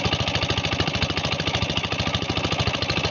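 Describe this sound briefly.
Engines driving the water-jet and slurry pumps of a small open-pit tin mine, running steadily at an even speed.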